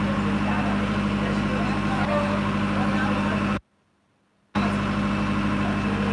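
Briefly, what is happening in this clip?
A steady low motor hum with indistinct voices behind it.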